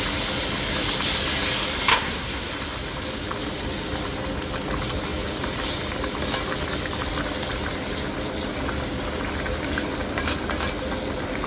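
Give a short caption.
Béchamel sauce of flour, milk and sautéed vegetables bubbling and sizzling steadily in a frying pan, stirred with a wooden spoon, with a few faint clicks.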